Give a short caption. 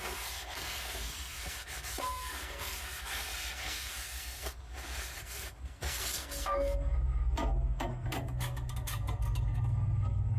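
The rusty table of a Clarke Woodworker scroll saw is scrubbed by hand in rapid back-and-forth strokes.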